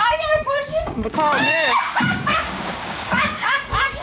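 A plastic kayak sliding off a wooden dock into a lake with a splash and wash of water, under excited voices of onlookers calling out.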